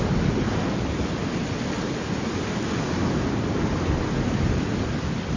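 Pacific Ocean surf washing steadily, with wind buffeting the microphone.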